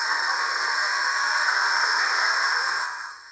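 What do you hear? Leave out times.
Steam-locomotive hiss played by the Digitrains Zimo sound decoder in a Hornby OO gauge D16/3 model. It is loud and steady.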